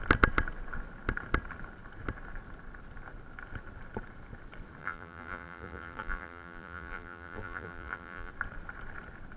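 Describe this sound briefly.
Electric mountain bike rolling along a gravel track.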